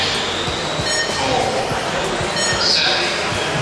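Steady background noise of a large indoor hall with faint distant voices.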